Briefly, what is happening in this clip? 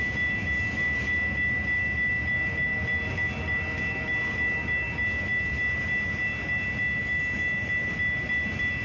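Freight cars of a Canadian Pacific train rolling through a level crossing: a steady rumble and clatter of wheels on the rails, with the crossing's warning bell ringing steadily over it.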